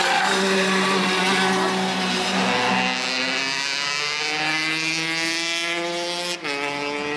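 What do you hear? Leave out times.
Several racing go-kart engines running at once, their pitch rising and falling as the karts accelerate and slow through the corners.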